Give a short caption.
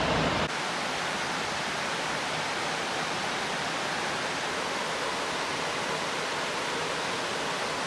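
Steady rushing of Nomizo Falls, a small waterfall cascading over stepped rock through a cave tunnel.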